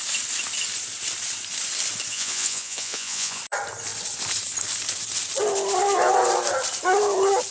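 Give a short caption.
Blue Gascony basset hounds giving tongue.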